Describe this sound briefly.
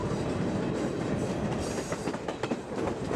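Passenger train running along the track: steady wheel-and-rail noise with the rhythmic clickety-clack of wheels over rail joints and frequent sharp clicks.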